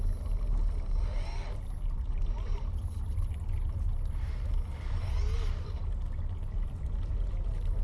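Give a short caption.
An Axial SCX24 1/24-scale RC crawler's small electric motor whining as it climbs over rocks, slowed down so the whine sits lower.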